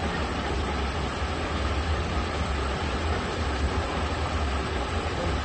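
River water rushing steadily, an even hiss with a constant low rumble underneath.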